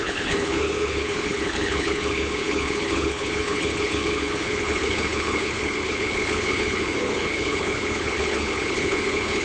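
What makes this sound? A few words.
motorcycle engine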